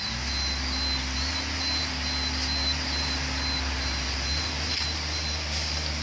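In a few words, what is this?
work vehicle engine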